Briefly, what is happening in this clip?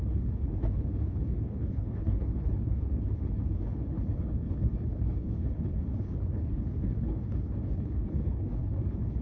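Steady low rumble of jet engine and airflow noise inside the cabin of an Airbus A320 descending on approach to land.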